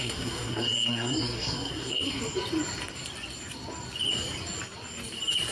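Insects chirping outdoors after dark: short high chirps repeating every second or so over a faint steady high trill, with a low steady hum underneath.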